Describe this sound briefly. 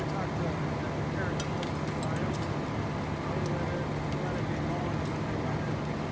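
A school bus fully engulfed in fire, burning with a steady roar and scattered sharp pops and crackles. Underneath runs a constant low engine hum, as from a vehicle idling nearby.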